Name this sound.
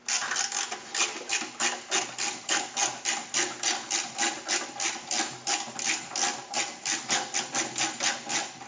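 ratchet wrench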